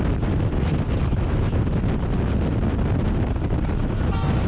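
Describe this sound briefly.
Steady rush of wind and running noise from a passenger express train travelling at speed, with wind buffeting the microphone.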